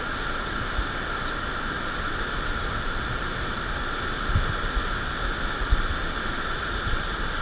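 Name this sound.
wind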